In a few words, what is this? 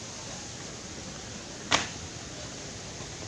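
room ambience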